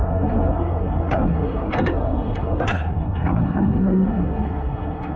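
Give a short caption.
Steel tailgate of a 1969 GMC stepside pickup being unlatched and lowered on its chains: a series of metal clanks and chain rattles.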